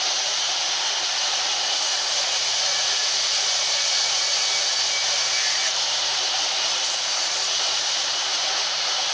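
Sawmill's vertical blade saw running steadily and cutting lengthwise through a wooden plank as it is fed past the blade.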